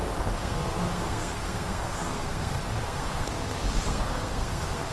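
Outdoor woodland ambience: a steady low rumble with faint, short, high bird chirps every second or so.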